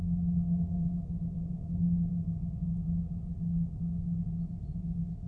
Montluel, old cemetery
microphones in a watering can.
PCM-M10, SP-TFB-2, random position.